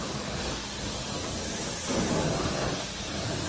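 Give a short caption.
Carpet-cleaning extraction wand hissing as it sucks across the carpet.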